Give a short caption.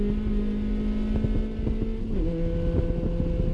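Honda Civic's D16A6 SOHC four-cylinder engine heard from inside the cabin, running at high revs under load on track.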